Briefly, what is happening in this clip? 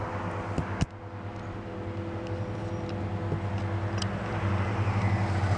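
Diesel locomotive engine running with a steady low drone as the train creeps along, growing gradually louder.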